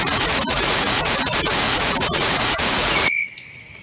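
TV static hiss: a loud, even rush of noise with faint crackles, which cuts off suddenly about three seconds in, leaving only a faint background.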